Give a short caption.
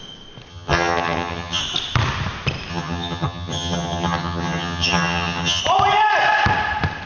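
A basketball dribbled on a hardwood court, bouncing over and over, with rubber-soled sneakers giving short high squeaks as the players cut and change direction. It echoes in a large indoor gym.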